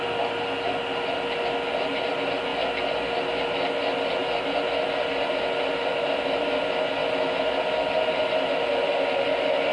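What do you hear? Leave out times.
NSD Powerball wrist gyroscope whirring as its rotor is kept spinning by circling the wrist, growing slowly louder.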